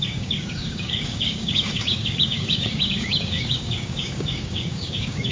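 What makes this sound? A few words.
bird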